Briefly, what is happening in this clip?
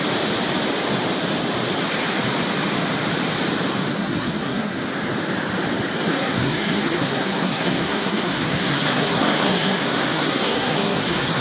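Ocean surf breaking and washing up the beach, a steady rush that swells a little as larger waves come in.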